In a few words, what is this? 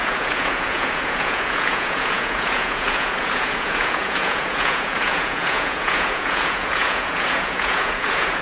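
applause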